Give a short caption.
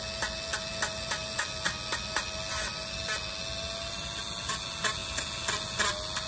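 Handheld rotary tool with a sanding drum running with a steady whine while it grinds down a dog's toenail.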